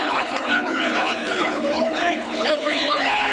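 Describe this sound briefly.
Several people praying aloud at the same time, their voices overlapping into a continuous babble of speech.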